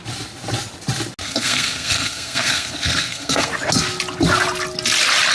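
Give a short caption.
Hands kneading and squeezing raw pork intestines with salt in a stainless steel bowl, giving irregular wet squelching and scraping.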